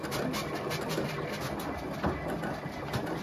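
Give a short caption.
CAMM-1 vinyl cutter running.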